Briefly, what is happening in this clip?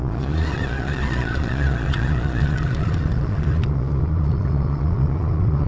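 Spinning reel being cranked to retrieve the line.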